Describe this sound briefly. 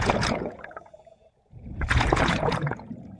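Scuba diver's exhaled breaths bubbling out of the regulator underwater.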